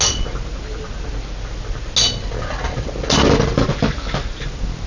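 Metal-wheeled Beyblade spinning tops colliding in a plastic stadium: a few sharp metallic clinks, three louder hits spaced about a second or two apart, the third followed by a short rattle.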